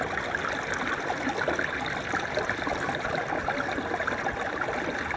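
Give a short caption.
Shallow, clear stream running over rocks and fallen leaves: a steady rush of flowing water.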